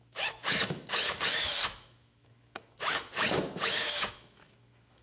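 Milwaukee M18 cordless drill boring out stripped screw holes in a vinyl window sash: the motor runs in two groups of three short bursts as the trigger is pulled, one group near the start and one about halfway through, with the bit cutting into the vinyl.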